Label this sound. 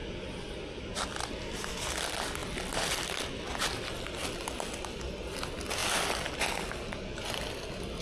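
fishing reel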